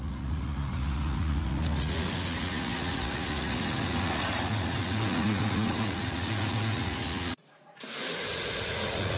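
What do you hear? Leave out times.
Michelin MPX 14E electric pressure washer running, its motor humming under the loud hiss of the high-pressure jet from a rotary nozzle spraying a car.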